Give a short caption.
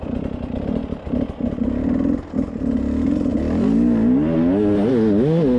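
Enduro motorcycle engine heard from the rider's own bike while riding off-road. It runs at lower revs with many knocks and clatters over rough ground early on.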